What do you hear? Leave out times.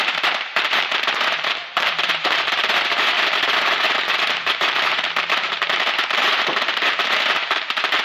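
Fireworks grand finale: many shells crackling and popping at once in a dense, almost unbroken rattle.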